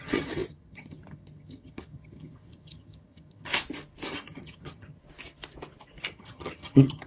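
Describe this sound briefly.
Close-up eating noises: irregular wet lip-smacks, sucking and chewing while eating chicken wings and a grilled green pepper by hand, with a few short voiced mouth sounds.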